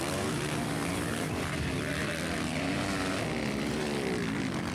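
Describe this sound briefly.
Motocross dirt bike engines revving on a dirt track, the pitch rising and falling again and again as the riders open and close the throttle through corners and jumps.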